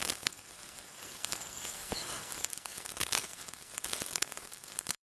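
Seawater boiled down to a wet salt slurry, sizzling and crackling in a stainless saucepan, with many sharp spitting clicks over a steady hiss. It stops suddenly near the end.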